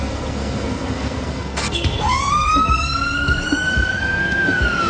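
Fire engine's siren starting up about two seconds in, after a short knock over a low engine rumble: one slow wail whose pitch rises for a couple of seconds, then begins to fall.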